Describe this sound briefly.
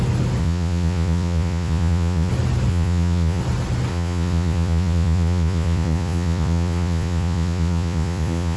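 Bulgur sieving machine running steadily: a constant motor hum under an even rushing noise as cracked wheat pours through the screens and out of the chutes.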